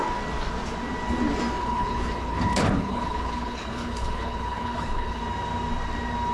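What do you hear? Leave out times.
Kitchen utensils and knives handled at a counter.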